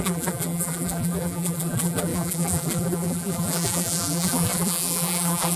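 Wood campfire crackling, with many irregular sharp pops and snaps over a low steady burning noise; one pop about two and a half seconds in is the loudest.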